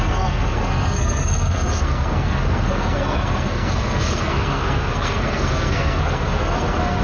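City street traffic with a bus's diesel engine running close by, a steady low rumble.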